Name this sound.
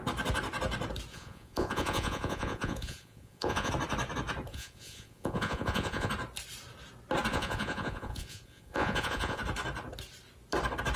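scratch-off ticket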